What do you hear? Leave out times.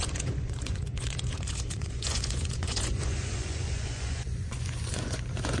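Plastic and cellophane toy packaging crinkling and rustling as it is handled.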